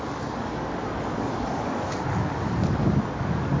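Steady rushing noise on the camera microphone, with a few faint ticks.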